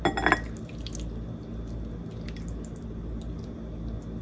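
Herb vinaigrette pouring and dripping from a glass mason jar onto sliced tomatoes and onions, with one brief sharp sound about a third of a second in.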